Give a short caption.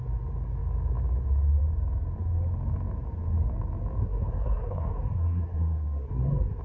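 ATV engine running on a dirt trail ride.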